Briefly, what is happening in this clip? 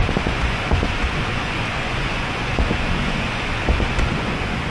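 Computer mouse clicking now and then, about five faint sharp clicks spread unevenly over low room hiss.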